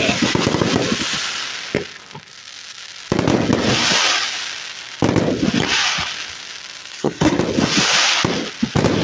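Aerial fireworks going off in volleys, a new cluster of sharp bangs about every two seconds, each followed by a spray of crackling.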